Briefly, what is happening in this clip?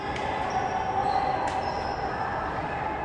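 Basketball game in a large echoing gym: sneakers squeak sharply on the hardwood court several times, with a few ball bounces and players' voices in the background.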